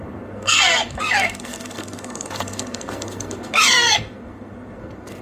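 Young Alexandrine parakeet chicks giving harsh, downward-sliding squawks: two close together about half a second in and a third about three and a half seconds in. These are food-begging calls, excited by the sight of the feeding spoon.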